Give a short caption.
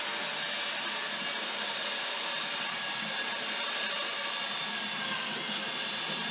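Electric drill with a step bit boring a 3/4-inch hole through an acrylic sheet. The motor whines steadily.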